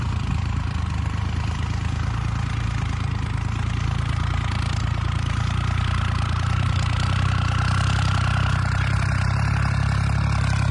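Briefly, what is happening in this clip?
New Holland tractor's diesel engine pulling a heavily loaded trolley.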